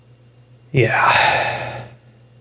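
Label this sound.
sigh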